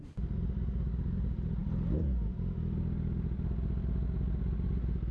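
Motorcycle engine running steadily, heard close up from a camera mounted on the bike, its sound sitting mostly in the low range.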